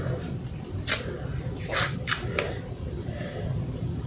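A few short sips of water through a straw from a plastic tumbler, the loudest about a second in and three more close together about two seconds in, over near-silent room tone.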